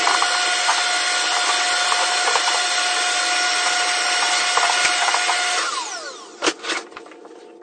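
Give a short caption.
Short bursts and clattering as a cordless drill/driver works the screws of a table saw cover.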